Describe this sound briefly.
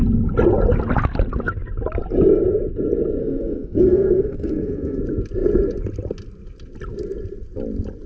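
Muffled water sloshing and gurgling heard through a camera held underwater, swelling and fading, with a few sharp knocks.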